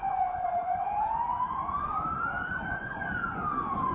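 An emergency vehicle's siren wailing in a slow rise and fall: it drops to its low point under a second in, climbs for about two and a half seconds, then falls again.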